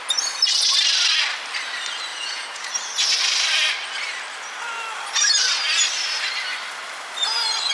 Olivais Sul, Lisboa, Portugal - Urban Seaguls - Urban Seaguls
Seaguls in urban enviroment. Recorded with AB omni primo 172 capsules and a SD mixpre6.
25 December